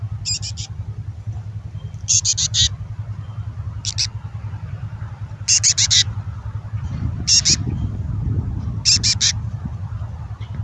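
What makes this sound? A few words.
chickadee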